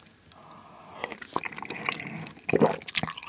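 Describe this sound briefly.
Close-miked eating sounds: sipping pork gukbap (Korean pork and rice soup) broth from a wooden spoon, chewing, and the scrape and clink of the spoon against the ceramic bowls.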